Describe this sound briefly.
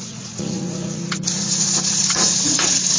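Chopped onions frying in oil in a steel kadai, a steady sizzle as they are stirred with a spatula.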